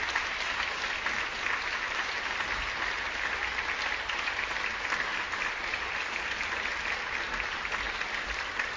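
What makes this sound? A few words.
audience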